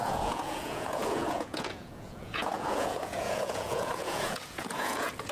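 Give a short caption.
Skateboard rolling on smooth concrete, its wheels making a steady rumble, broken by several sharp clacks of the board striking the ground.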